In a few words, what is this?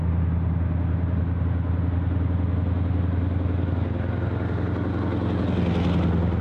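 truck engine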